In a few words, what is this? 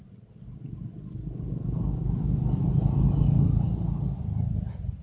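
birds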